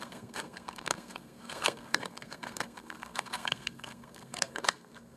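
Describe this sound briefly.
A 3x3 Rubik's cube being twisted by hand.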